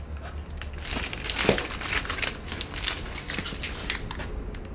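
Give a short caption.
Masking tape being peeled off and crumpled.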